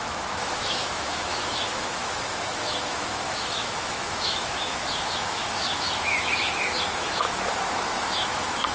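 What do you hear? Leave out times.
Small birds chirping: many short, high notes repeated all through, over a low steady hum.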